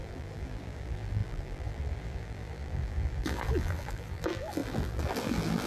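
Low steady rush of a shallow river, then water splashing hard as a person lunges and dives into it: two sharp splashes about halfway through, followed by a longer burst of churning splash near the end, with short cries from the person.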